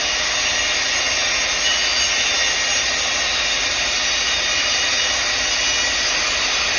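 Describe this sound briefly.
Steady running of workshop machinery: an even, fan-like rushing noise with a faint high whine.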